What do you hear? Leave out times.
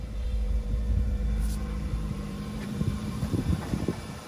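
A 2004 Mazda3's 1.6-litre four-cylinder engine running at a raised idle just after a cold start, with a few light knocks of handling.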